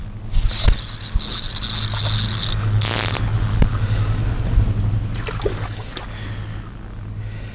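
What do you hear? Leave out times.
Close handling noise from a spinning fishing rod and reel.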